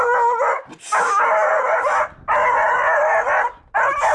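7-month-old beagle baying at a mounted wild boar head: four loud, drawn-out bays of about a second each, with brief breaks between them.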